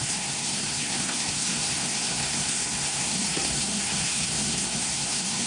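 Water pouring steadily from a cup into the water reservoir of a single-serve coffee maker.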